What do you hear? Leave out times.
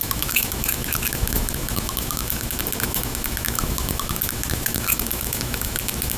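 Rapid, continuous tapping of acrylic fingernails on front teeth, close to an earbud microphone, with wet mouth sounds from chewing gum.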